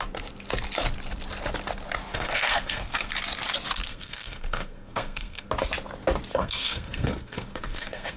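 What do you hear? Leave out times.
Plastic and foil trading-card packaging crinkling and tearing by hand as a Bowman Sterling baseball box and its wrapped mini boxes and foil packs are opened: irregular crackles and rustles.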